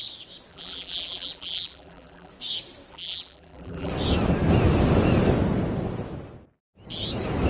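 Short, high chirps repeating for a few seconds, then a wash of surf-like noise that swells about four seconds in, fades and cuts off, before the chirps start again near the end.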